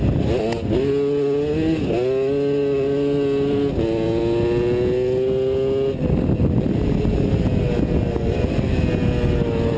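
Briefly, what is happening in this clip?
Racing three-wheeler's engine heard from a camera on its handlebars, revving up and dropping back again and again as the rider accelerates down the straights and backs off for the corners.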